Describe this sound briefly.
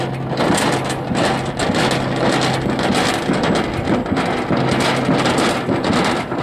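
Steel livestock trimming crate rattling and clattering as its mesh-sided cage is moved, a dense run of metallic knocks and rattles.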